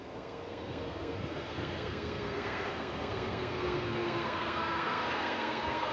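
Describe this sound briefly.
Boeing 787 jet engines running at taxi power as the airliner turns around on the runway.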